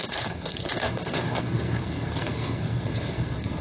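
Foil trading-card pack wrapper crinkling as cards are pulled out and handled: a few short sharp crackles in the first second and a half, then faint rustling.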